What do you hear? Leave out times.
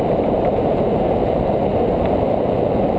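Wind rushing over a camera microphone during a tandem paraglider flight: loud, steady wind noise with a whistle that wavers slowly up and down in pitch.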